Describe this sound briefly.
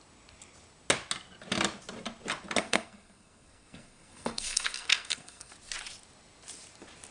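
Plastic Lego bricks being handled and pressed onto a build: scattered sharp clicks and rattles, coming in dense clusters.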